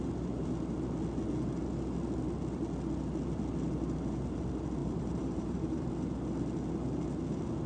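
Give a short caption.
Steady low drone of a Boeing 737-700 in flight, heard inside the cabin: its CFM56-7B jet engines and the rushing airflow over the fuselage, unchanging throughout.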